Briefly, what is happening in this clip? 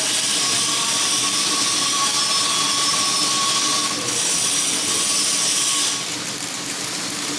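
Flux-cored arc welding on carbon steel plate.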